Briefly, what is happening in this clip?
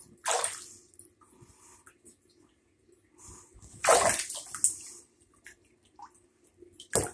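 Shallow water in a bathtub being splashed and sloshed by hand, in short bursts of splashing with pauses between.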